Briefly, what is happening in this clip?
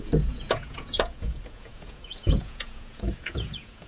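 Scattered soft thumps and small clicks of people moving on a fishing boat's deck while handling a freshly caught walleye.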